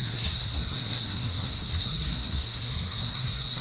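Steady chorus of insects, a continuous high trilling drone at several pitches, with a low rumble beneath and a few faint short chirps.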